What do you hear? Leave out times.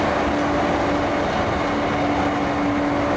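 JR East E235 series train with Mitsubishi SiC-VVVF inverter running at speed between stations, heard from inside the car: a steady rumble of wheels on rail with steady electric motor tones.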